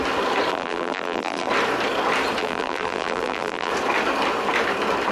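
Wooden spinning wheel turning, its frame and spindle clattering in an uneven rhythm of about two knocks a second as wool is drawn out into yarn.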